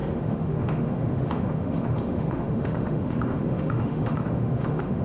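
Light, irregular clicks and taps, about two or three a second, as a spare capsule is pressed down into each hole of a plastic capsule-filling machine to pack moringa powder into the capsules.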